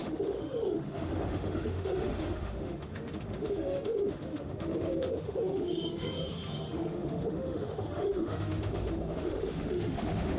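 Satinette fancy pigeons cooing, several birds at once in a continuous, overlapping chorus.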